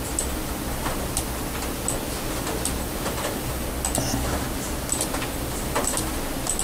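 Computer mouse clicking, short sharp clicks about once a second, some in quick pairs, as mask points are placed one by one.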